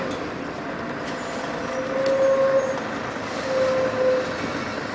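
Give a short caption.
Inside a 1996 Scania CN113CLL city bus on the move: its engine and drivetrain running under way.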